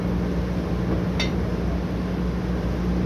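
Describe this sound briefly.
Oil drilling rig's machinery running with a steady low hum and rumble, with a few faint clicks.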